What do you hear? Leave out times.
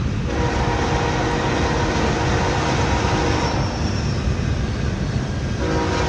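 Locomotive air horn sounding four blasts, long, long, short, long, the standard grade-crossing signal, over the steady low rumble of the car's road noise.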